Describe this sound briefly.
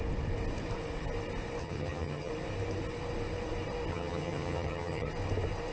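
Scooter running steadily along a paved path: its drive motor gives a constant whine over the rolling noise of the tyres.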